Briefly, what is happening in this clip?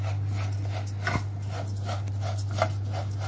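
Metal spoon stirring browned dry vermicelli in ghee in a pan.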